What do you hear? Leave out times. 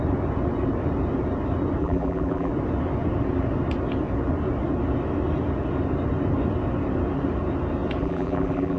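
Mercedes-Benz Actros 2040 truck's diesel engine idling steadily in neutral, heard from inside the cab.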